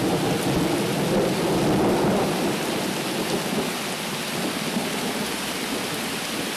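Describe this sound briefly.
Heavy rain pouring steadily onto willow foliage.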